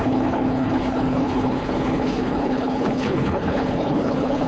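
Steady machine hum with a strong, even low tone. A brief sharp hiss comes about three seconds in.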